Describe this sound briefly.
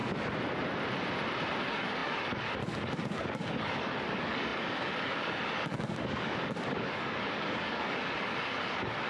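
Aerial firework shells of a professional display launching and bursting in a dense, continuous barrage of overlapping bangs.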